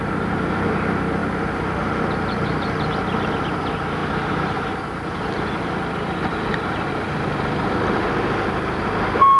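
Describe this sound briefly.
A vehicle engine runs steadily with road noise.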